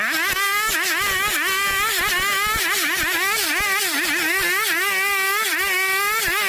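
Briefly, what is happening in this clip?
Chainsaw cutting lengthwise through a log to rip it into planks, its engine pitch wavering rapidly up and down under load.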